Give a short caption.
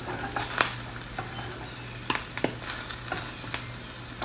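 A buttered rye sandwich frying softly in a skillet over a gas flame, with light clicks and scrapes of tongs against the pan at irregular moments.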